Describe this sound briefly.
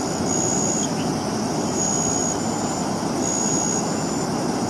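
Outdoor ambience: a steady even hiss.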